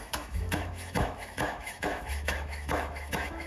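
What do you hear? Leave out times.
Chef's knife chopping fresh chives on a bamboo cutting board.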